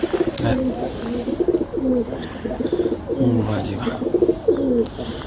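Pigeons cooing, one low coo after another with several birds overlapping. A single sharp click sounds about half a second in.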